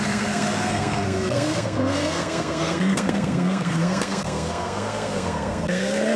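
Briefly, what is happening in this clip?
Supercar and modified car engines revving and accelerating.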